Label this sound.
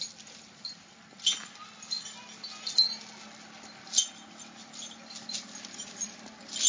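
elephant chains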